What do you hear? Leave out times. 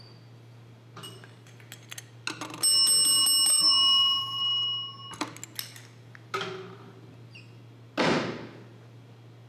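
Clicks and knocks of objects handled at a lectern.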